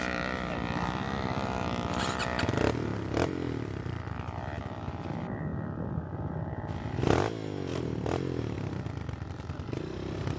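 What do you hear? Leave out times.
Dirt bike engines idling and revving, the pitch sweeping up and down again and again, with scattered knocks and clatter.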